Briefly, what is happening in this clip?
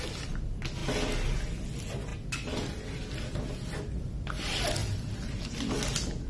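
Hands and a long flat tool rubbing and pressing across a wrinkled diamond painting canvas to flatten it: a series of dry rustling swishes and crinkles, with short pauses between strokes.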